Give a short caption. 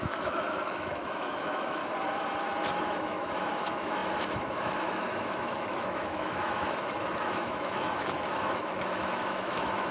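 Electric dirt bike's motor and drivetrain whining at a steady pitch while riding over a grassy dirt trail, with tyre and trail noise underneath.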